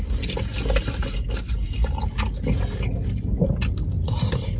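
A person biting into and chewing a beef taco: faint, irregular small clicks.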